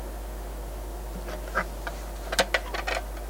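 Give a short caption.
Steady low hum.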